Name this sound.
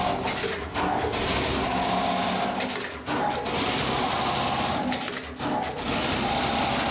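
sewing machine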